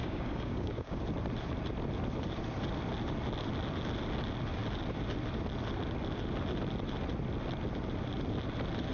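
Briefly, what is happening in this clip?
Steady wind rush buffeting the microphone of a bike-mounted camera on a road bike descending at 25 to 37 mph.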